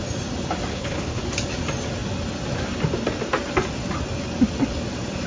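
Goats' hooves tapping and clicking on a hard platform: scattered light taps, bunched in the second half, over a steady background hiss.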